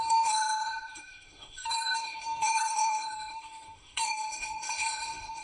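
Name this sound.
bell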